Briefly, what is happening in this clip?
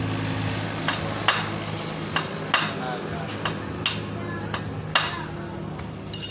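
Irregular sharp metallic clicks and clinks of a motorcycle clutch's steel plates, springs and clutch basket being pried apart with a screwdriver and handled.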